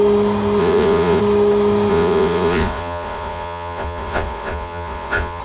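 Drill press's motorised knee drive running with a steady hum, stopping abruptly with a click about two and a half seconds in. A few light ticks and taps follow.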